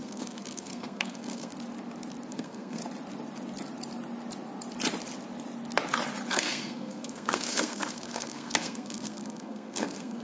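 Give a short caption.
Clear plastic packaging crinkling and crackling as it is handled, with scattered sharp clicks, over a steady low hum.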